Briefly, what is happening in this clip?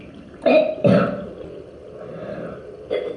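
A boy coughing.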